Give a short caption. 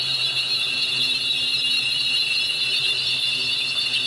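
Cicadas singing.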